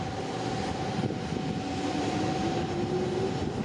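Hanshin 8000-series electric train pulling out and accelerating away, a steady rumble of running gear with a faint whine that rises in pitch over a couple of seconds, over a constant high tone.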